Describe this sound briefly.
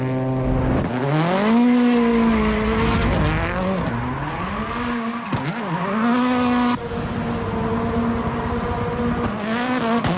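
Ford Fiesta rally car's turbocharged four-cylinder engine revving hard up and down while it drifts in circles, with tyres squealing.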